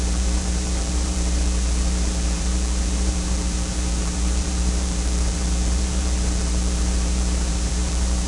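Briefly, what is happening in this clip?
Steady electrical mains hum with a stack of low overtones, over a constant hiss and a faint high-pitched whine, unchanging throughout.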